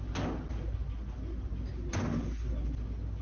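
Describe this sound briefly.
Three sharp knocks on a steel worktable as paratha dough is kneaded and worked with a wooden rolling pin.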